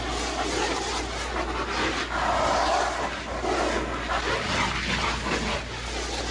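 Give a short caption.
Garden hose nozzle spraying a jet of water onto an inflatable vinyl pool slide, a steady hiss of spray splashing on the plastic, with a steady low rumble underneath.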